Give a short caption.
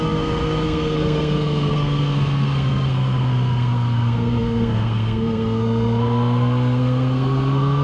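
Motorcycle engine running hard at road speed, its pitch rising and falling with the throttle, with a few brief breaks in the revs.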